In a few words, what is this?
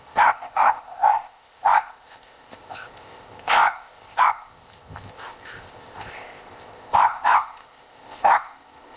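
dog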